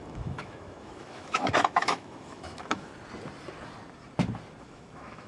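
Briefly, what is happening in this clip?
Footsteps knocking on wood.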